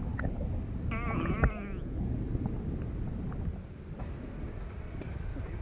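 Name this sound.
water splashing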